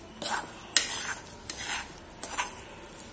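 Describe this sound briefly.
Metal spatula scraping and stirring a thick turmeric, chana dal and jaggery paste around an aluminium kadai, a run of irregular scrapes as the filling is sautéed in ghee.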